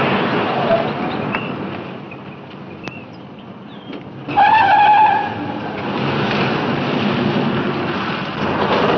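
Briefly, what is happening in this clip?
Car engine running on the road.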